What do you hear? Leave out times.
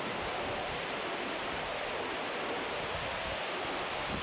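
Tukad Cepung waterfall.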